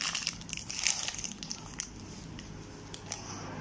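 Crafting supplies handled by hand on a work surface: rustling and crinkling with a few light clicks, busiest in the first two seconds.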